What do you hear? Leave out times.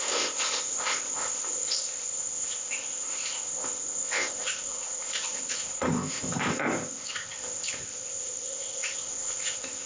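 Crickets trilling steadily in the background, with scattered eating sounds of soup being licked and lips smacking.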